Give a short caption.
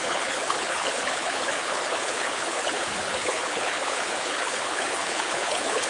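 Shallow creek running over stones: a steady rush of water.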